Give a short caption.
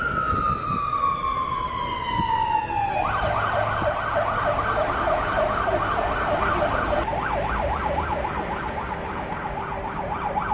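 Fire engine siren on an emergency run, switching modes.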